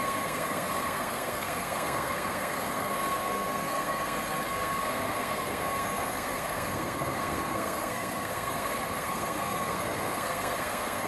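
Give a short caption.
Helicopter running on the ground with its rotor turning, warming up for take-off: a steady noise of rotor and engine with a constant high whine over it.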